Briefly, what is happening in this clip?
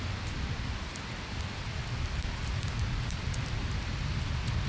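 Wood campfire burning: scattered sharp crackles and pops over a steady low rumble.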